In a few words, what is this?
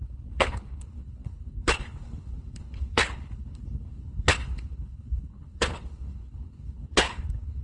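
wood striking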